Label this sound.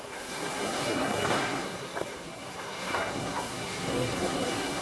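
sheep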